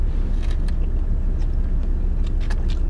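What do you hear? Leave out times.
Steady low rumble with scattered small clicks and crunches of someone eating.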